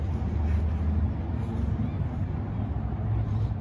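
A steady low rumble of background noise with a faint hiss above it, with no clear events.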